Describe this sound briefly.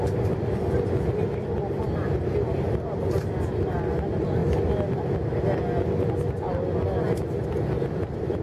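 Jet airliner cabin noise heard from a window seat over the wing on landing: a steady rumble of engines and airflow with a constant hum.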